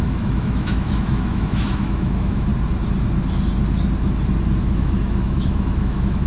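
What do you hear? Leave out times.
Diesel engine of a Hino Blue Ribbon KC-HU2PMCE city bus running at a steady, unchanging note.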